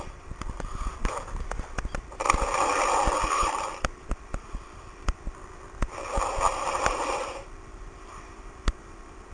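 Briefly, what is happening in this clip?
A person snoring heavily, heard over a phone line.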